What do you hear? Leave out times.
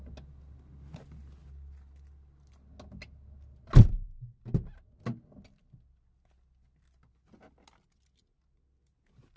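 Scattered sharp plastic knocks and clicks from a Renault Clio 1 door trim panel being handled and pressed home onto the door, irregularly spaced.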